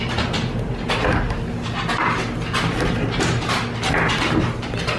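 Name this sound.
spatula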